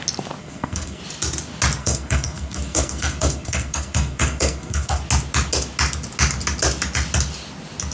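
Typing on a computer keyboard: a quick run of keystrokes, several a second, that tails off about eight seconds in.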